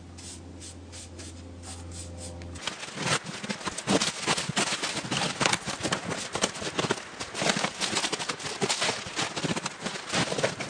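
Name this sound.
brush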